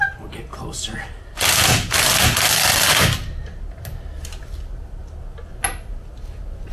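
Cordless impact wrench hammering on the bolt of the Sherp's front chain tensioner shaft in two bursts, about a second and a half in all with a short break between, working the bolt loose. Faint clicks and knocks of handling before and after.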